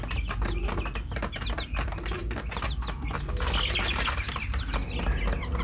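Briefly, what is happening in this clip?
A flock of three-week-old chicks peeping and cheeping as they feed, with many quick taps of beaks pecking grain in a plastic feed tray.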